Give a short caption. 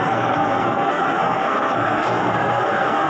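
A steady machine noise: an even hiss with a constant mid-pitched whine over a low hum, unchanging.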